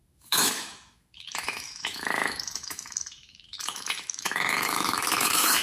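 Scissors snip the tip off a slime-filled balloon with a sharp cut, then slime is squeezed out of the cut neck in two runs of rapid wet sputtering and squelching, the second longer and louder.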